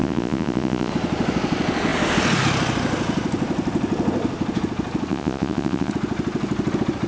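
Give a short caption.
Honda Monkey's small single-cylinder four-stroke engine idling steadily through a Yoshimura exhaust, a fast even putter.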